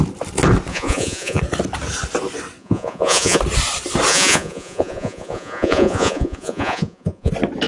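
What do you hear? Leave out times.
Cardboard shipping case being cut open and a card box handled.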